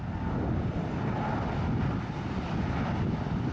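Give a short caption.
Airbus A330 twin jet engines on low approach with gear down.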